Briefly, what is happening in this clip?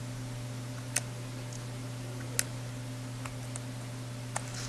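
Single key presses on a netbook keyboard while stepping through its BIOS menus.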